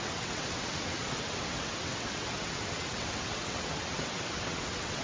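Steady hiss of an old film soundtrack, with no other sound.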